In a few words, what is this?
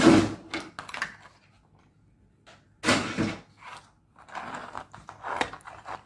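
plastic casing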